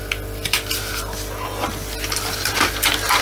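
Light plastic clicks and taps from hands handling a Dyson DC25 vacuum cleaner's ball and chassis parts while it is being taken apart. The clicks are scattered at first and come more often in the last second or so, over a faint steady hum.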